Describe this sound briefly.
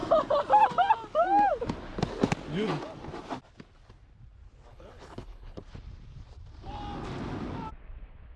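Snowboard run in a terrain park.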